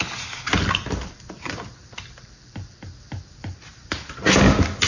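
Soft desk handling sounds: a paper envelope and binder pages being handled, with a series of faint light taps from a stylus writing on a tablet screen, then a louder rustle near the end.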